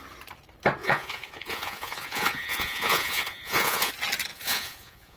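Two sharp knocks about a second in, then the rustling and crinkling of wrapping as items are handled and unwrapped.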